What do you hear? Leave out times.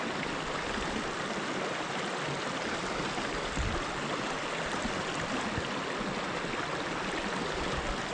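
Small rocky stream running over a shallow riffle: a steady, even rush of water, with a few soft low thumps.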